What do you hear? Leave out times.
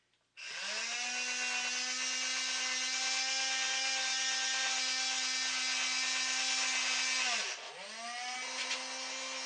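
Small electric gear motor of a Roger Robot toy whining as it drives the arms apart.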